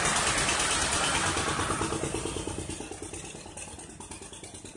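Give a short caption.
A motor vehicle engine passing by.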